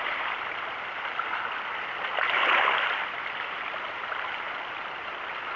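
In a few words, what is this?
water lapping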